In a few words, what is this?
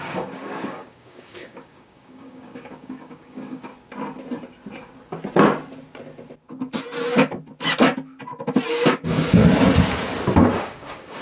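drill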